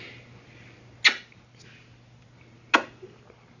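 A small fluffy dog sneezing twice, two short, sharp puffs about a second and a half apart.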